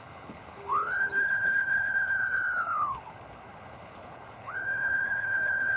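A person whistling two long, clear notes as an owl call, each note sliding up, held steady, then falling away, the first starting about a second in and the second near the end.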